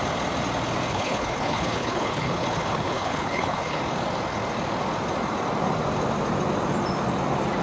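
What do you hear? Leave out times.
International DT466 straight-six diesel engine of a 2005 International 4400 fuel truck idling steadily.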